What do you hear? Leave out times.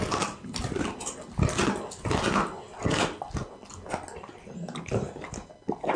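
Pit bull chewing a raw duck neck close to the microphone.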